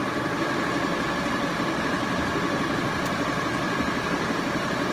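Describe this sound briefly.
76-inch Bullard vertical turret lathe running with its table spinning.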